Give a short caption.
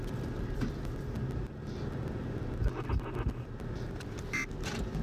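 Steady low rumble of a motor vehicle running close by, with scattered light clicks and rattles.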